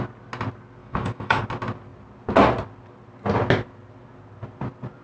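Plastic casing of a mini sewing machine clicking and knocking as it is handled and pried at with a scissor blade to open it. The clicks come irregularly, the loudest about two and a half seconds in, a quick cluster about a second later, then a few faint ticks.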